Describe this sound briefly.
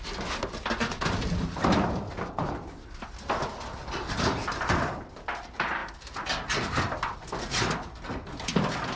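Continuous rustling and crunching of dry brush and debris, with irregular scrapes and knocks, as ground cover is pulled and moved by hand.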